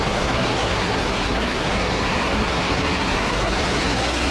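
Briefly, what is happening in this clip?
Steady hiss of wind moving through leafy trees.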